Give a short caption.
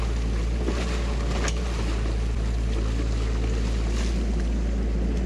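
New Holland mini excavator's diesel engine running steadily under hydraulic load, with repeated clanks and scrapes as the bucket digs into the mud and sticks of a beaver dam. Water rushes through the breached dam underneath.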